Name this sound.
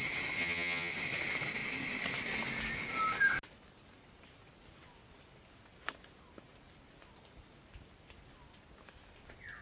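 insects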